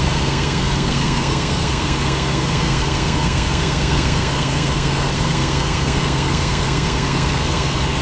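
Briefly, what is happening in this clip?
Helicopter engine and rotor running steadily in flight: a constant low hum with a hiss over it, unchanging throughout.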